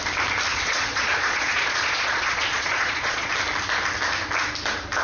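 Audience applauding: many hands clapping in a dense, steady patter that thins to a few scattered claps near the end.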